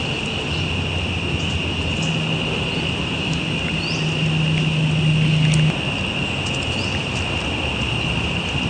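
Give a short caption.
Insects droning steadily at one high pitch.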